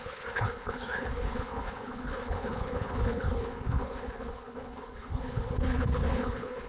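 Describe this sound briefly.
Honeybees buzzing at the entrance of a busy hive, many bees flying in and out.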